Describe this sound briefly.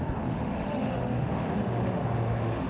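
Beechcraft Super King Air 200's twin Pratt & Whitney PT6A turboprops on landing approach, flying past close by: a low propeller drone with a high turbine whine that drops slightly in pitch as the aircraft passes.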